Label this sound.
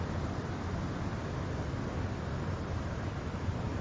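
stream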